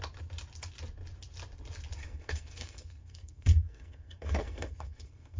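Handling of a cardboard trading-card hobby box and its foil-wrapped pack: a string of light clicks and rustles as the box lid is opened and the pack taken out, with one louder knock about three and a half seconds in.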